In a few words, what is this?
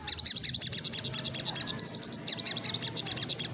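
sunbird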